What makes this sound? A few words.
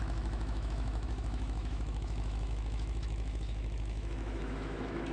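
tractor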